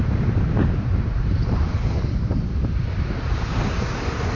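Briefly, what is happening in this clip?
Wind buffeting a helmet-mounted action camera's microphone on a moving scooter, a loud steady rumble mixed with the scooter's engine and surrounding city traffic.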